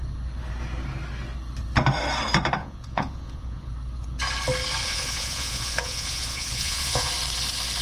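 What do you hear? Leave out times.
Washed chicken pieces sizzling in hot cooking oil in a nonstick wok.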